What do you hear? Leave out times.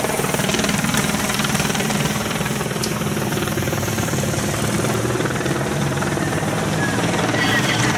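Steady engine drone of a race helicopter overhead, mixed with race escort motorcycles and the passing bunch of road racing bicycles.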